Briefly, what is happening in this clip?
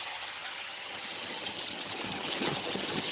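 Wind noise on an Insta360 ONE R action camera's taped-over microphone, with its wind noise reduction on, as the camera moves along the track.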